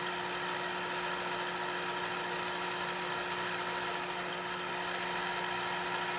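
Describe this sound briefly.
Drill press motor running steadily as it drills a hole through a tappet guide retainer plate into a Jaguar aluminium cylinder head.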